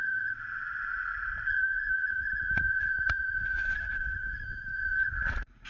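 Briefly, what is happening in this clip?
ATV engines running as the four-wheelers work through deep mud.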